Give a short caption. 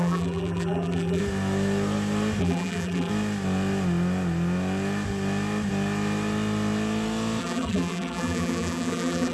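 Engines of small open trials cars climbing a muddy hill at high revs. The first holds hard, high revs with some rise and fall.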